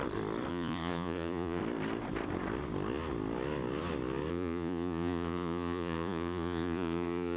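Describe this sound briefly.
A Yamaha YZ motocross bike's engine, heard close from on board, revving up and down over and over as it is ridden hard around a dirt track, loud throughout.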